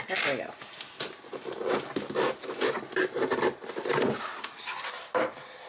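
A cardboard mailer box being cut open and its flaps pulled back: scraping of cardboard and tape, with several sharp knocks of cardboard, the loudest about three and a half seconds in.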